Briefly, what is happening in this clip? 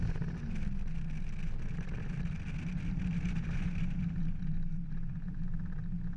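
A Nissan C35 Laurel drift car's engine heard from its own onboard camera: a heavy low rumble throughout.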